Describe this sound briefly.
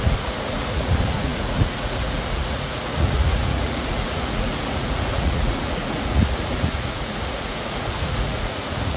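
Waterfall pouring steadily: a dense, even rush of falling water, with irregular low thumps underneath.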